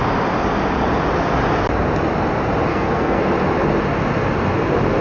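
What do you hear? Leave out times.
Diesel engines of heavy earthmoving machinery, a dump truck and a wheel loader, running steadily under load, with sudden changes in the sound where one clip cuts to the next.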